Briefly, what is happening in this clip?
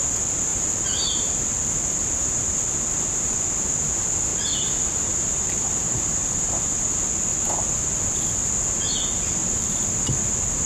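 A steady high-pitched whine runs throughout.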